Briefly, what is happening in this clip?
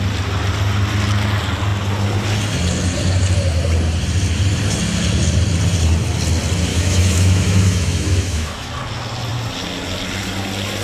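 Racing trucks' turbo-diesel engines running hard as the trucks lap the circuit.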